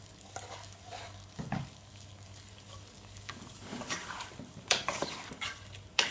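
Wooden spatula stirring rabbit meat and freshly added ground spices in a nonstick pot, with irregular scraping strokes and a few sharp knocks against the pan over the sound of the meat frying.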